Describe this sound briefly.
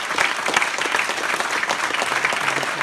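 Audience applauding loudly, a dense steady clapping from a large seated crowd.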